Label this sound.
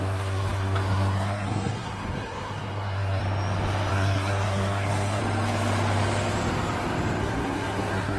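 tractor engine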